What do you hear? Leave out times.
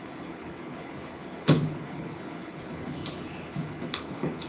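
Scattered small clicks and ticks of a screwdriver and hands on a washing machine's plastic control panel as its screws are driven back in.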